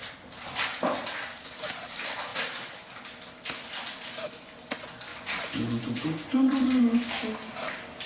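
People chewing pieces of a chocolate-covered almond bar: faint crunches and mouth clicks, then, about six seconds in, a closed-mouth 'mmm' of someone tasting it that lasts about two seconds.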